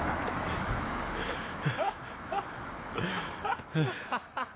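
A vehicle passing on the road fades out over the first second and a half. Then comes stifled laughter from close by: short squeaky giggles and catches of breath, coming thicker near the end.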